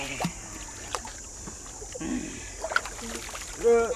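Water sloshing and lapping in a shallow pool as people move about in it, with a few small splashes. A short vocal sound comes at the very end.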